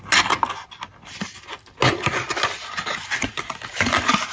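Cardboard knife box being opened by hand: a sudden tearing sound near the start and a louder one about two seconds in, then paper and cardboard rustling as the flaps are folded open.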